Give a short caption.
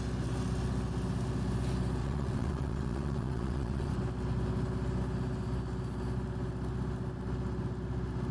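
Stick (SMAW) arc welding with a 3.2 mm electrode on 8-inch schedule 40 steel pipe.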